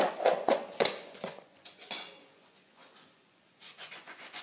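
Clicks and knocks of a plastic food container being handled and set down on a stone counter, with a brief scrape about two seconds in. Near the end come a few faint taps as a knife starts cutting a lemon.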